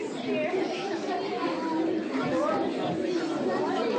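Many voices talking at once, a general chatter of children and adults in a hall.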